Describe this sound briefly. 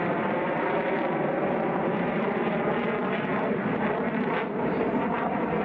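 F-16 Viper fighter jet's engine running loud and steady as it flies its display, with a slow sweeping, phasing shift in its tone.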